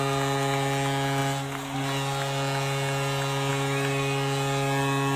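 Hockey arena goal horn, a ship-style horn sounded in one long, steady blast with a brief dip about one and a half seconds in, signalling a Tampa Bay Lightning goal.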